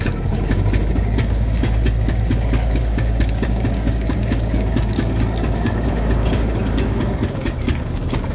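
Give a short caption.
Engine-driven sugarcane crushing mill running, the engine beating in an even, rapid pulse as the geared rollers turn.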